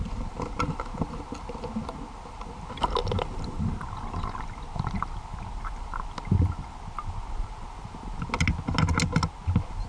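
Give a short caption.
Muffled sound recorded underwater: gurgling water and bubbles over a faint steady hum.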